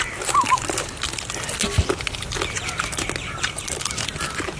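Cooked crab shells cracking and crunching as several people bite and pull them apart by hand, heard as a run of irregular sharp clicks and crackles. The loudest crack comes just before two seconds in.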